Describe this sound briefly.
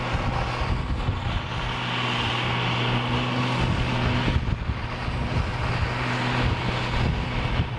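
International 5088 tractor's six-cylinder diesel engine running steadily under load, powering a New Holland FP230 pull-type forage harvester as it chops soybean straw and blows it into a forage wagon.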